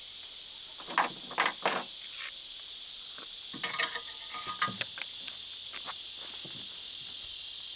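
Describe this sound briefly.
Steady high-pitched chorus of insects, with scattered sharp metallic clicks and snips from fencing pliers working barbed wire.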